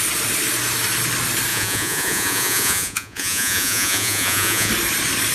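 HO scale model diesel locomotive's small electric motor and gearing running around the track: a steady whir with a low hum. The sound drops out briefly about two and a half seconds in.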